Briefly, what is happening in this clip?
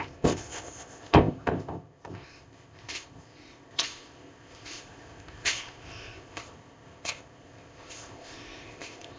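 A wardrobe door being opened.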